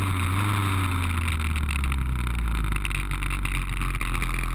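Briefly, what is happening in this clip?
Lambretta scooter with an RB20 two-stroke engine at speed, heard from on board.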